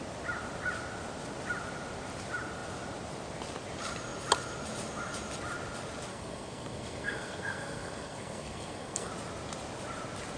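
Crows cawing, a string of short calls in loose runs. A single sharp click about four and a half seconds in.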